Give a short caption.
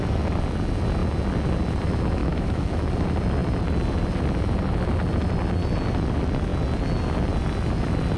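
Multirotor drone's motors and propellers buzzing steadily, heard close up from the drone itself, with a high whine that wavers up and down in pitch as it manoeuvres.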